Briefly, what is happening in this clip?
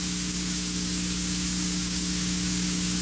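Steady hiss of old tape noise with a low electrical hum under it.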